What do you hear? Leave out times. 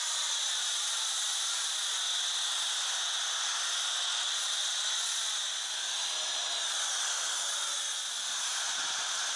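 MTM PF22 foam cannon on a pressure washer spraying snow foam onto a car: a steady high hiss of the spray, with a few slight dips in level.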